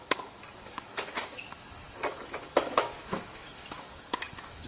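Tennis racket striking balls and balls bouncing on a hard court during forehand practice: a quick run of sharp pops and knocks, loudest about three seconds in.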